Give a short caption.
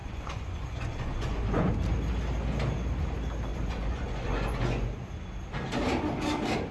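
Heavy truck's diesel engine rumbling under load as the tractor-trailer rig creeps over the ferry's steel loading ramp.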